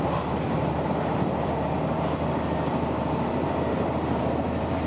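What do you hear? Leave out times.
Interior running noise of a KiHa 110 series diesel railcar at speed: the diesel engine's steady drone under the noise of the wheels on the rails.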